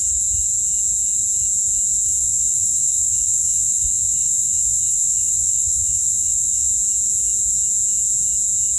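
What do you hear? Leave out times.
Night chorus of cicadas: a steady, high-pitched, unbroken buzz, with a fainter finely pulsing trill beneath it. An uneven low rumble sits under the chorus.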